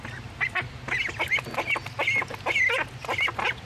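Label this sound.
duck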